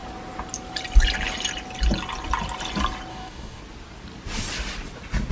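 Hot drink poured into a mug, with drips and a few dull knocks. A faint steady whine runs under it for the first three seconds or so.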